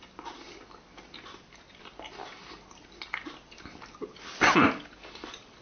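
A person chewing a medium-firm fruit gum with faint, irregular soft mouth sounds. One louder short mouth sound comes about four and a half seconds in.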